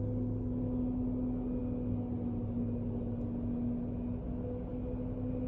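A steady low hum with a few held tones. The clearest of them drops out about three and a half seconds in and comes back near the end.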